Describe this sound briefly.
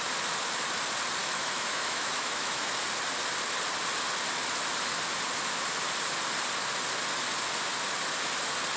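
Steady din of weaving-mill machinery, heard as a dense, even hiss with no breaks or distinct strokes.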